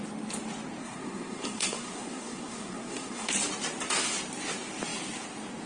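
Handling of the TV power board's wire harness and connectors on the metal chassis: a few sharp clicks and taps, the loudest about two, three and a half and four seconds in, over faint room tone.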